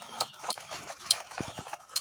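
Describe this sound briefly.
Wire whisk beating cake batter in a steel bowl.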